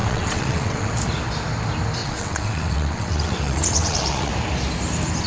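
Outdoor breeze heard as wind noise on the microphone, with a few short bird chirps scattered through.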